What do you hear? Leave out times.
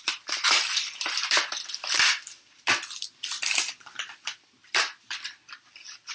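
Foil Yu-Gi-Oh booster pack wrappers crinkling and tearing as packs are opened by hand. The crackling comes in three spells separated by short pauses.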